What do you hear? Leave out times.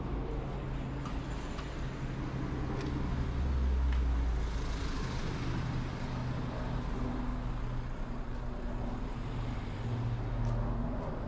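Street traffic: nearby car engines running as a steady low hum.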